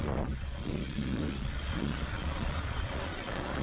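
Wind buffeting the microphone as a bike moves at speed, over the steady hiss of tyres rolling on the asphalt pump track.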